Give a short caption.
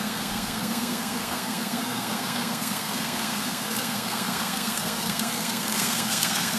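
Electric soybean grinder running with a steady hum while soaked soybeans and water are fed into its stainless steel hopper.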